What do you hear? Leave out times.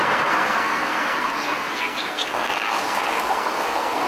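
Outdoor ambience, a steady rushing background.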